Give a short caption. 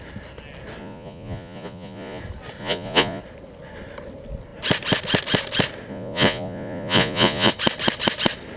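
Airsoft rifle firing in full-auto bursts.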